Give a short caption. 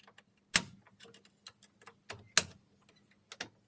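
Irregular metallic clicks, clinks and taps of rear drum brake parts (shoes, springs and clips) being worked on by hand and with a tool.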